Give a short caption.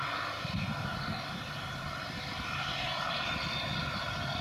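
Claas Jaguar 950 forage harvester running steadily under load as it chops grass from the swath and blows it through its spout into a forage wagon. Its engine drone is joined by the tractor pulling the wagon.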